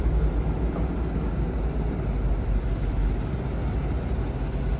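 An Iveco fire engine's diesel engine running as the truck moves slowly, a steady deep rumble.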